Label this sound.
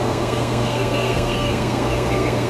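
hum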